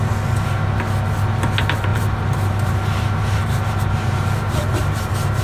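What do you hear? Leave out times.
A polish brush rubbing and scrubbing boot polish over the rough stone surface of a large ammonite fossil, with a steady low hum underneath and a few small clicks.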